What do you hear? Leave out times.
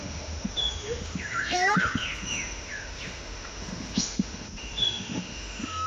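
Several birds chirping and calling, short quick notes and sweeping calls from many points, over a steady high-pitched hum.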